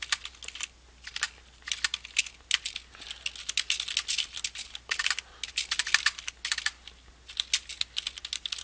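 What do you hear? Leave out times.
Typing on a computer keyboard: irregular runs of quick keystrokes broken by short pauses.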